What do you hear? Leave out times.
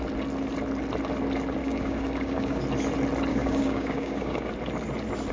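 Pot of pig feet and watercress in broth boiling, a steady bubbling with many small pops, over a steady low hum.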